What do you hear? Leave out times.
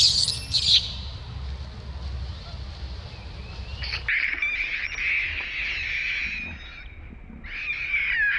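Baby long-tailed macaque screaming.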